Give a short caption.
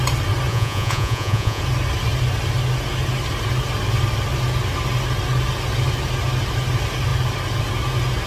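A steady, loud machine hum, low in pitch, like a small motor running continuously.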